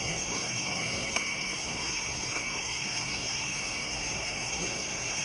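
Crickets chorusing steadily: a continuous high-pitched trill with a few faint ticks.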